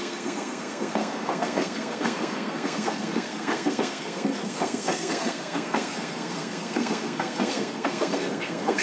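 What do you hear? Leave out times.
Passenger train coach running along the track, heard from its open doorway.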